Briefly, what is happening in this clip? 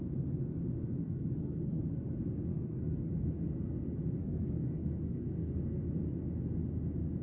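Steady cabin noise inside a Boeing 737-800 in flight: a constant low rumble of the CFM56 engines and airflow over the fuselage, with a faint steady hum above it.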